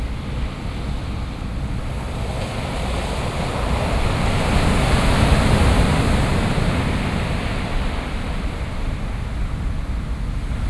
Beibin Park, Hualien City - Sound of the waves
Sound of the waves, Aircraft flying through
Binaural recordings
Zoom H4n+ Soundman OKM II
Hualian City, 花蓮北濱外環道